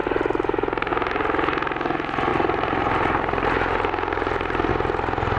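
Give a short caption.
Bell Boeing V-22 Osprey tiltrotor with its Rolls-Royce T406 turboshaft engines and proprotors running steadily.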